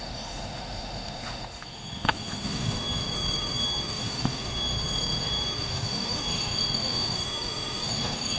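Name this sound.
bird call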